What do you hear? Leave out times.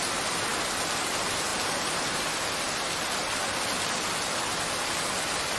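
Steady rain sound, an even hiss that does not change.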